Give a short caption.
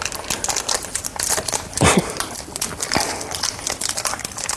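Small yellow plastic bag from a Shopkins pack being crumpled and twisted open by hand, a quick irregular crackle of thin wrapper that takes some working to open.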